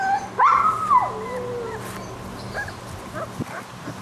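Alaskan Malamute puppy, about four weeks old, whining: one high cry about half a second in that slides down in pitch and trails off, with a few fainter squeaks after it.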